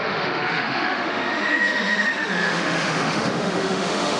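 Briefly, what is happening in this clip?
Four-engine jet airliner on final approach passing low overhead.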